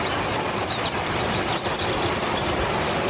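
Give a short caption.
Small birds chirping and singing in quick high calls, heard in bunches.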